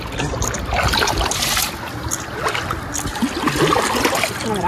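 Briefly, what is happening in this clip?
A paddle dipping and pulling through sea water beside a stand-up paddleboard, with small splashes and water lapping at the board.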